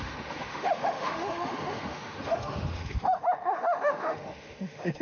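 Dogs splashing and running through shallow water as they play. About halfway through, a dog gives a quick run of short, high-pitched cries.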